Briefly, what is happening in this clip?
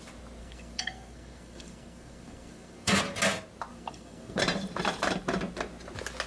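Kitchen handling clatter: metal tongs and containers clinking against a glass pot and a stainless soup jar.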